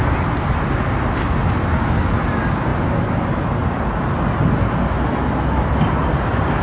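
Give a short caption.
Steady city street traffic noise, a low rumble of passing cars.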